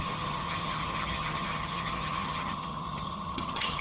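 Hot-air gun of a Yihua 968DB+ rework station running, a steady whir of its fan and airflow with a constant high whine, as it heats shrink tubing. A couple of light clicks near the end.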